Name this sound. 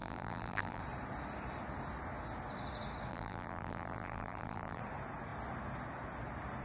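insect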